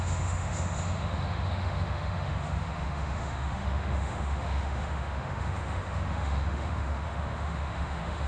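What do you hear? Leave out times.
Outdoor ambience.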